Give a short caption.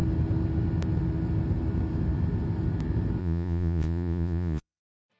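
Airliner cabin noise heard from a window seat.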